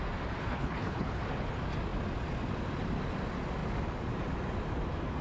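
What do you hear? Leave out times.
Steady road traffic noise.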